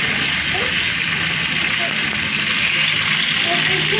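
Small tamban (sardinella) fish frying in hot oil in a wok over a wood fire: a steady sizzle, with one sharp pop about two seconds in.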